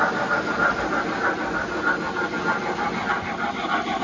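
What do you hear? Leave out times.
O-gauge three-rail model passenger train rolling past on metal track: a steady rumble of wheels on rail with a whine that wavers in pitch.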